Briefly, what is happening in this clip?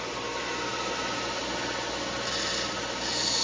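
Rockwell/Delta belt sander running steadily while a steel carpet-knife blade, held in a wooden fixture, is pressed against the belt to grind it shorter.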